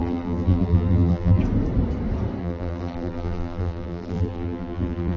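Steady low rumble of city street traffic, with a West Midlands Metro tram rolling slowly along its street track.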